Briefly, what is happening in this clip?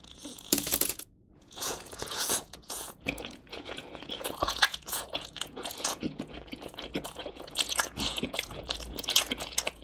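Close-miked chewing and biting of a pepperoni cheese pizza: many sharp crunching and smacking clicks at an uneven pace.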